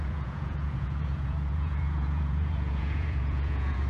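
A vehicle engine idling as a steady low hum, slowly growing a little louder.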